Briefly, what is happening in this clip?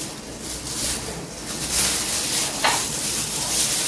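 Plastic bag of semolina rustling as a plastic measuring cup is scooped about inside it, in several swells.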